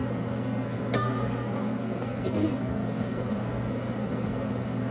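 Steady mechanical hum over the quiet bubbling of snack chips deep-frying in a steel pot of oil, with a sharp metal clink about a second in as a slotted spoon knocks the pot.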